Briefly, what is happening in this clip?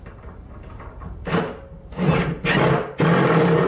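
Cordless drill driving a screw into wood in short trigger bursts.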